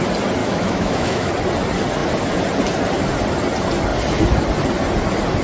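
Fast-flowing muddy floodwater rushing down a street, a steady, unbroken rushing noise.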